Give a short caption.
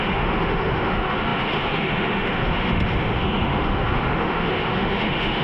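Heavy railway snow-clearing machine running with a steady, unbroken engine drone.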